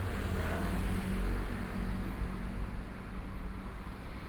Jilin Rd., Taipei City - Walking on the road
Walking on the road, from Nong'an St. to Minquan E. Rd., A variety of restaurants and shops, Pedestrian, Traffic Sound, Motorcycle sound
Binaural recordings, ( Proposal to turn up the volume )
Zoom H4n+ Soundman OKM II